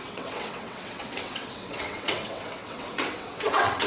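Hand-handling noise as a new convertible soft top's pieces are pressed and worked into its frame rail: scattered light clicks and rustling, with a louder burst of clicks and scraping near the end.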